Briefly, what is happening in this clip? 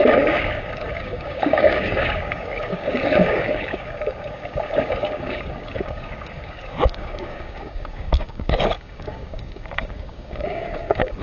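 Muffled underwater sound through a camera's waterproof housing: a steady low hum under a wash of water noise.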